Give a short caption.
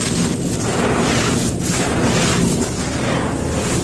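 Dry red dirt chunks being crumbled and crushed by gloved hands, a continuous gritty crunching with grains and dust falling onto loose dirt.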